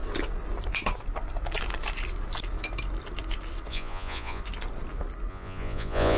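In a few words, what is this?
eggshell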